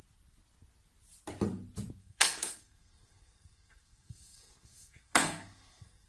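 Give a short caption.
Plastic toiletry bottles knocked over by a cat, clattering and thudding as they tip and land on the shelf and below.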